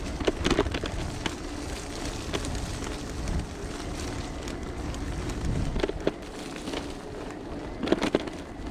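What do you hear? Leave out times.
Mountain bike riding down a muddy, slippery trail.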